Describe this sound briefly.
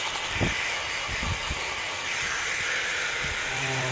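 Angle grinder with an abrasive disc sanding rust and old paint off a steel truck frame to prepare it for painting, giving a harsh, hissing grinding noise.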